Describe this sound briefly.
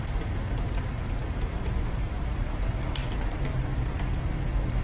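Computer keyboard typing: a run of quick, irregularly spaced key clicks, over a steady low hum.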